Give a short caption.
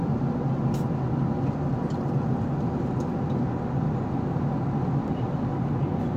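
Steady cabin noise of an Airbus A380 in cruise: the constant rush of airflow and the hum of the engines, with a few faint steady whines running through it.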